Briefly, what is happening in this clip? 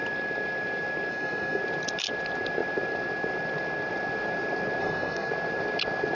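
Freshly lit paper-and-pine-kindling fire burning in a wood stove with its door cracked open.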